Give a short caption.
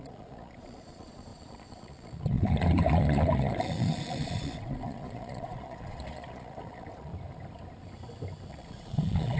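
Scuba diver breathing through a regulator underwater.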